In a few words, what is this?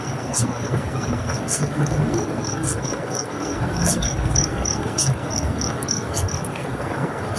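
cricket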